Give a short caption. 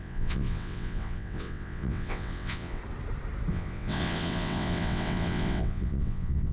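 Steam locomotive turning on a railway turntable: several sharp metallic clanks and knocks.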